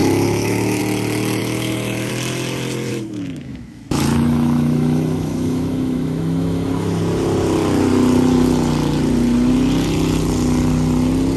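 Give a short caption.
A full-size SUV's engine revving hard under load as it spins through a mud bog.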